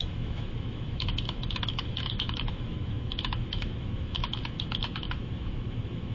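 Computer keyboard typing in three quick runs of keystrokes, after a single click near the start.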